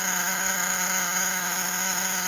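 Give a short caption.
HPI K4.6 nitro engine of a radio-controlled truck running at a steady speed, a constant buzzing note with many overtones that hardly changes pitch. The engine has been freshly repinched and its three-needle carburettor tuned, and it is running well.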